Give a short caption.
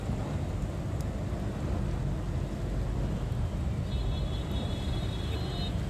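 A vehicle running through deep floodwater: a steady low engine and road rumble with water noise.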